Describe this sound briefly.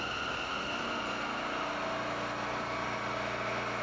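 Bombardier R179 subway train coming to a stop at the platform.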